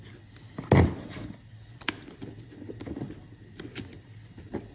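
Handling knocks and clicks of a plastic Atlas under-table switch machine being fitted against the layout's baseboard, with one louder thump about a second in and a few sharp clicks after.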